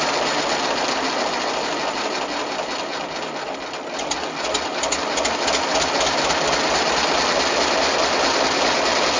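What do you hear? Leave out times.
The Deutz diesel engine of a 1944 Zettelmeyer road roller, running steadily with an even, rhythmic beat.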